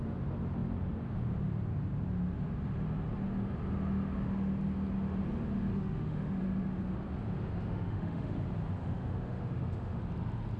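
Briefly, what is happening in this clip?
Steady city road traffic on a wet road: cars passing with tyre hiss.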